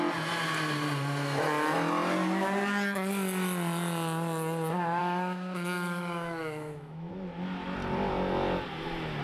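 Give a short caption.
Historic rally car engines revving hard past the camera on a tarmac stage, a Ford Escort Mk2 first. The pitch climbs through each gear and drops at shifts and lifts, and this happens over several runs in a row.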